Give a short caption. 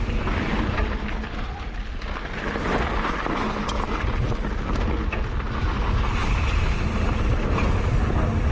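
Mountain bike riding down a dirt and leaf-strewn trail: steady wind rushing over the microphone along with tyre noise on the dirt, and scattered short rattles and knocks as the bike goes over bumps.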